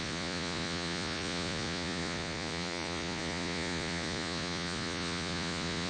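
Muddy floodwater of a swollen river rushing past in a steady, loud torrent.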